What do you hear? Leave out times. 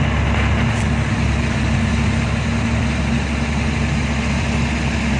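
Heavy diesel engine running steadily.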